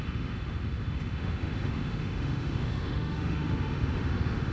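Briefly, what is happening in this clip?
Motorcycle engines idling in stopped traffic at a red light: a steady low rumble.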